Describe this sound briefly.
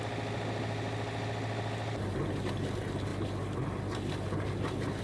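A sailboat's engine running steadily as the boat motors along.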